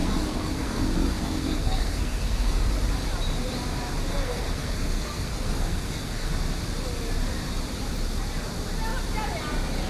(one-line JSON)
{"title": "Diu Diu Dang Forest, Yilan City - Sitting on the Square", "date": "2014-07-05 08:44:00", "description": "Sitting on the Square, Very hot weather, Many tourists\nSony PCM D50+ Soundman OKM II", "latitude": "24.75", "longitude": "121.76", "altitude": "11", "timezone": "Asia/Taipei"}